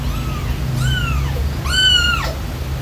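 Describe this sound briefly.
Kitten mewing over and over.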